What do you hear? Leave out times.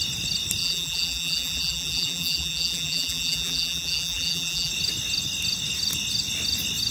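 A steady chorus of night insects, a high pulsing trill that keeps up throughout, with faint scattered crackles from a wood campfire.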